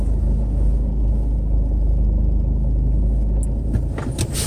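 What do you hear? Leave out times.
A car driving, heard from inside the cabin: steady low engine and road rumble, with a few short hissing swells over it and a couple of low bumps.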